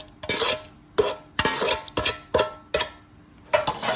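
Electric blender switched on in short pulses, a string of brief bursts about two a second, its blades struggling with an overfull jar of coriander, garlic, chillies and liquid that is too much to blend easily.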